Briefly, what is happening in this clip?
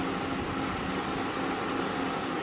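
Excavator diesel engines running steadily as one machine hauls the stuck excavator out of the canal on a cable.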